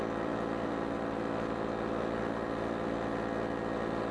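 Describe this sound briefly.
Ultralight aircraft engine and propeller running steadily in flight.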